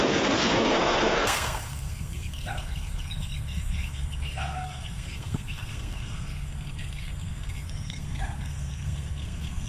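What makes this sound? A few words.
water splash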